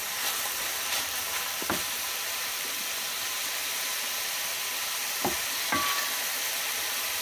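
Button mushrooms sizzling steadily in a stainless steel frying pan. A wooden spatula stirs them, knocking against the pan once about one and a half seconds in and twice more a little after the middle.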